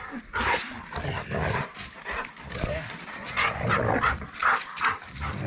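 Dogs barking and growling in short irregular bursts during excited rough play between a Rottweiler and a German Shepherd.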